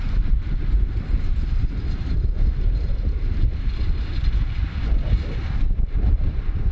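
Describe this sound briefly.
Vintage Tait electric suburban train rolling in along the platform towards the microphone, its running rumble mixed with heavy wind buffeting on the microphone.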